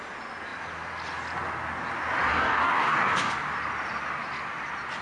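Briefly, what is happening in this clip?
A vehicle passing by.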